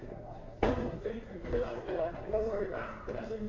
Jacksons of Reading, Reading, UK - Vintage tills before auction
In January 2014, Jacksons of Reading ceased trading and held an auction to sell off all the assets of the family-owned department store. It was a momentous, sad, historic occasion and involved opening the entire building up so that people could see all the items for sale on the evening before the auction. The whole building was opened up in ways it never previously had been, and I was able to record some of the sounds of the old furniture of Jacksons of Reading, such as these old wooden tills with bells inside.